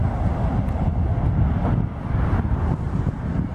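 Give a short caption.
Road traffic: cars passing one after another, each swelling and fading.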